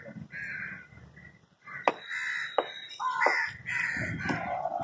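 Crows cawing repeatedly, with three sharp knocks of a cleaver chopping fish on a wooden log block: about two seconds in, a moment later, and near the end.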